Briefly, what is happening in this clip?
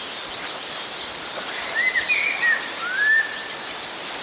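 Wild birds singing: a steady faint high twittering of small birds.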